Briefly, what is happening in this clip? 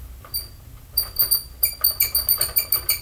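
Bruder toy conveyor belt being hand-cranked.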